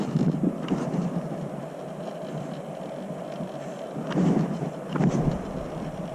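Scooter rolling along a paved path, heard from a camera on the rider: a steady rolling hum with a few sharp knocks and bumps near the start and another pair about four and a half seconds in.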